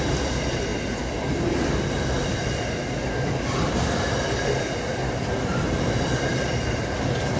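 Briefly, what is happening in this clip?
Double-stack container freight train's wagons rolling past close by: a steady, loud rumble of steel wheels on rail that does not let up.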